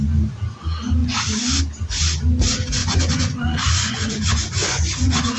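Hand rubbing on a ceruse-finished swamp ash bass body: a series of quick, irregular scrubbing strokes across the wood, working back the ceruse to lighten its darker spots.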